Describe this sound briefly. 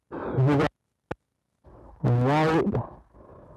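A cordless drill runs briefly on engine-bay fasteners over a steady high-pitched cicada drone.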